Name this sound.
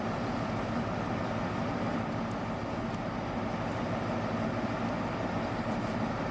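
diesel locomotive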